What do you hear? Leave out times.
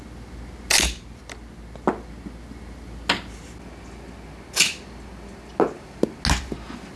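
Plastic VEX Robotics toy catapult's thumb-crank ratchet clicking in quick runs as the torsion arm is wound back against its rubber bands.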